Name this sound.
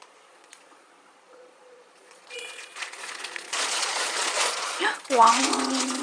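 paper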